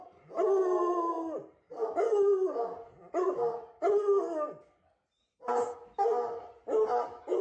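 Coonhound baying: a run of drawn-out howling calls, each falling in pitch, repeated about once a second with a brief pause about five seconds in.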